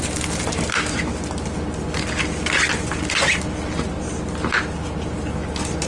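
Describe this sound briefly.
Puggle puppies scuffling and tugging a plush toy on a wood floor: scattered small clicks, scratches and rustles.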